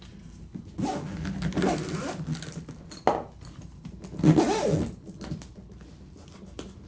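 Zipper on a Gard leather alto saxophone case being pulled closed around the instrument in two long pulls, snug and straining, with a sharp click between them.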